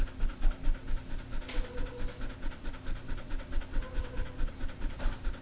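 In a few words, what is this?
panting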